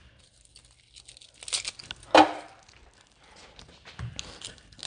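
Papery garlic skin crinkling and tearing as a clove is broken off the head, with one sharp knock about two and a half seconds in and a few dull thuds on the cutting board near the end.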